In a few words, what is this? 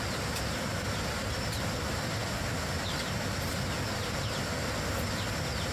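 ambient noise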